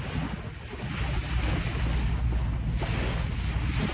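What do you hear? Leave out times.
Wind buffeting the microphone over the rush of sea water along a moving boat's hull, surging in irregular gusts.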